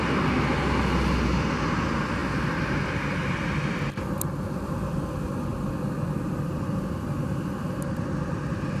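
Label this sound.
jet engine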